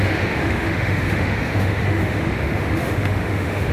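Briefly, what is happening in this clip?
Wind rushing over a handheld phone's microphone, a steady noise with slow swells, mixed with road traffic going by.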